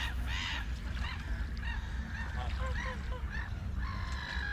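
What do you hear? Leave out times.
A flock of birds calling noisily, many harsh honking and cawing calls overlapping, with sharp clicks among them over a steady low rumble.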